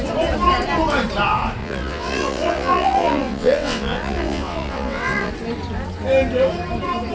… a few minutes from a long speech by a local pastor…